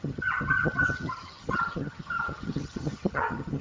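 A collie giving short, high-pitched yips over and over, excited and waiting, over knocking and clattering as a board is fitted into an obedience high-jump stand.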